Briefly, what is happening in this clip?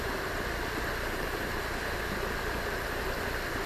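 Steady rush of shallow water running over a concrete spillway slab, an even hiss that holds at one level throughout.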